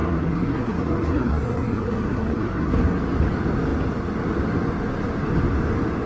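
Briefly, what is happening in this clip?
Seoul Subway Line 5 train with ABB GTO VVVF traction equipment running between stations, heard from inside the car.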